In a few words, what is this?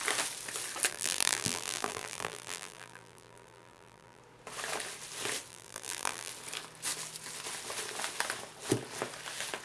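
packaging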